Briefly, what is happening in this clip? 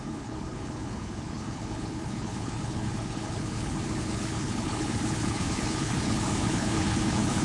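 Norfolk Southern freight train approaching, its lead GE diesel locomotives' engines giving a steady low drone that grows gradually louder, with rising wheel-on-rail noise.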